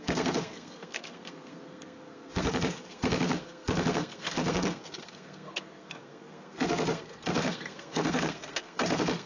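Machine gun firing short bursts of automatic fire from an Army gun truck's turret, heard from inside the vehicle: about ten bursts of roughly half a second each. There is one pause about half a second in and another around five and a half seconds in.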